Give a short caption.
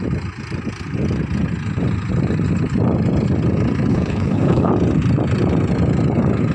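Mahindra 475 DI tractor's four-cylinder diesel engine running steadily while it pulls a tined seed drill through the soil.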